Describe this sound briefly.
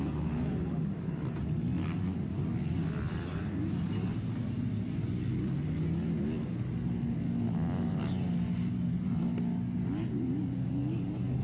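Motocross bike engines revving, their pitch climbing and falling with the throttle.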